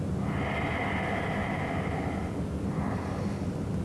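A woman breathing audibly: one long breath starting about half a second in and lasting about two seconds, then a fainter one.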